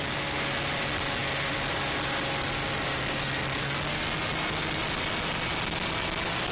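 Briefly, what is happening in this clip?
Loud, steady rush of air over a model aircraft's onboard camera in flight.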